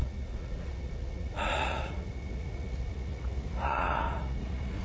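Three heavy, breathy gasps, roughly two seconds apart, over a low steady rumble.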